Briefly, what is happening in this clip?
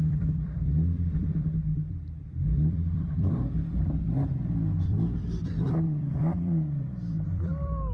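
Holden VE SV6 Commodore's 3.6-litre V6 engine running loud through an exhaust with both mufflers removed.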